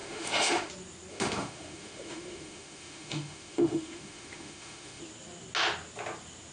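Handling noise from a small rubber-coated Sony SRS-XB10 Bluetooth speaker being picked up and turned over in the hands: a few soft bumps and rubs, the sharpest about five and a half seconds in.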